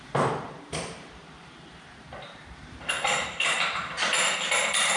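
Two sharp knocks, then from about three seconds in a run of quick taps, about three to four a second.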